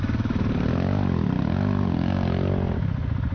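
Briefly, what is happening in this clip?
Enduro dirt bike engine running hard on a trail ride, its revs rising and falling over and over as the throttle is worked.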